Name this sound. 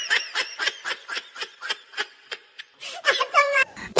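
laughter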